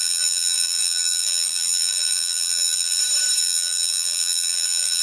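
Electric school bell ringing continuously, one steady metallic ring that cuts off suddenly near the end.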